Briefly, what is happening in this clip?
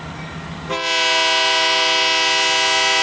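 Union Pacific freight locomotive's air horn blowing the grade-crossing signal as the train approaches a crossing: two long blasts.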